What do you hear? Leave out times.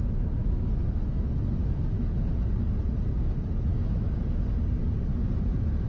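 Cabin noise inside an Airbus A380 accelerating down the runway for takeoff: a loud, steady, deep rumble from the engines at takeoff power and the rolling gear, with a faint engine whine that slowly rises in pitch as the jet gathers speed.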